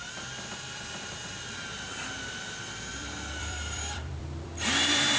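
Power drill/driver driving a screw into the metal housing sleeve of a window/wall air-conditioner: a steady motor whine for about four seconds, a brief stop, then a second, louder run snugging the screw down.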